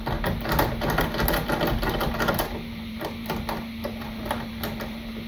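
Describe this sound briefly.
Hand ratchet with a T45 Torx bit clicking in quick runs as the muffler mount bolt is backed out.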